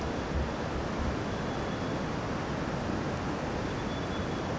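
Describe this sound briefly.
A steady rushing hiss on an open cliffside.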